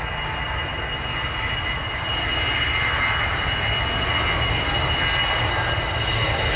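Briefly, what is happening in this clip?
Airbus A320's twin jet engines at takeoff power through the takeoff roll and lift-off, growing steadily louder, with a deep rumble under a high fan whine that slowly falls in pitch.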